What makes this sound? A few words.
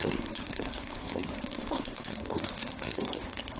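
knocks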